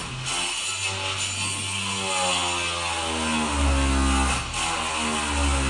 Grinder at work cutting wood